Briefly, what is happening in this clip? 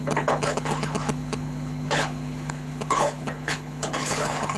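Steel spatula clicking and scraping against a stainless steel kadai as cooked rice is stirred and mixed, with a few longer scrapes, over a steady low hum.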